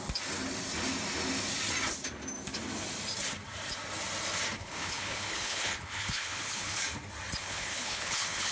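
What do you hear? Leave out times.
CNC laser cutting machine cutting brass sheet.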